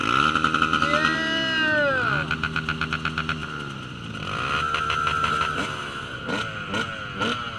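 Two-stroke dirt bike engine revved up and allowed to fall back to a steady idle. Near the end comes a run of quick throttle blips.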